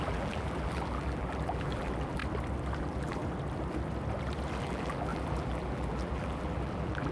西子灣風景區, Kaohsiung County - The waves move
Sound of the waves, Beach
Zoom H2n MS+XY
22 November, ~14:00